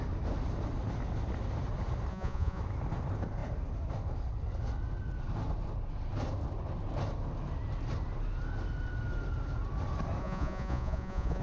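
Steel roller coaster train running along its track at speed: steady wind rush buffeting the microphone over the rumble of the wheels. A few short squeals come through, and two sharp clatters about six and a half and seven seconds in.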